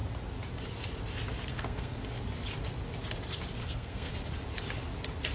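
Light origami paper crinkling and ticking as fingers fold and crease a narrow strip, in faint irregular small clicks and rustles over a low steady room hum.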